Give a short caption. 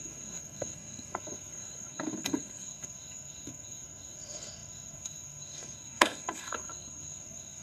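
Crickets chirping steadily in a constant high trill, with a few sharp knocks and some rustling from people moving about at an open pickup truck door.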